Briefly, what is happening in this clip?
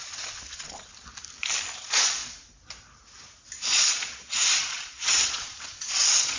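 Three-week-old American Bully puppies moving about and jostling on their bedding: a string of irregular rustles and scratches.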